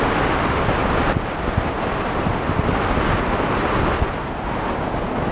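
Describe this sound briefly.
Steady rush of wind buffeting the microphone of a camera mounted on a moving motorcycle.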